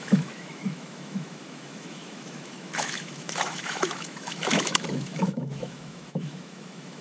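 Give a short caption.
Gear being handled in a kayak.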